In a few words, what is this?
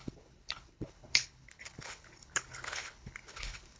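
chewing candy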